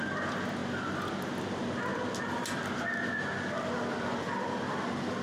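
Many dogs barking and yipping at once in a shelter kennel, a steady din of overlapping barks. A single sharp click comes nearly two and a half seconds in.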